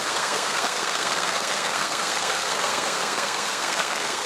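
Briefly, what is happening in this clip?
Steady rain falling on a lake, an even hiss.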